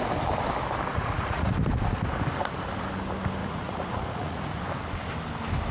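Wind buffeting the microphone over the low hum of a Mercedes-Benz G-Class off-roader's engine as it crawls over rough ground. The wind gusts hardest about one and a half seconds in, and there is one sharp click just after.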